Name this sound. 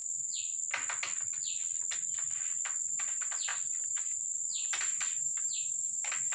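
insects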